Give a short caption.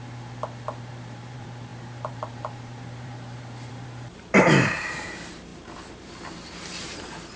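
A few faint, short ticks as keys are tapped on a laptop's touchscreen on-screen keyboard.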